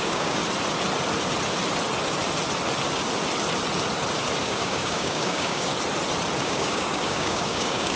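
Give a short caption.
Steady, even rain-like hiss that holds one level throughout, with no separate snaps or knocks standing out.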